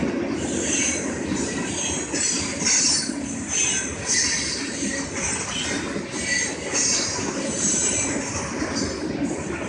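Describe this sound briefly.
BNSF freight train's hopper cars rolling past at speed: a continuous rumble and clatter of steel wheels on the rails, with a hissing, screeching high end that comes and goes.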